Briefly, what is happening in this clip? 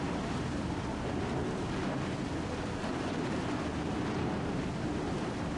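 Steady low rumble of a large ro-ro ferry's engines and churning propeller wash as the ship manoeuvres onto its berth.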